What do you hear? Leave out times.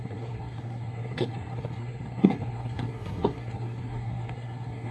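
Water lapping against the hull of a small wooden boat.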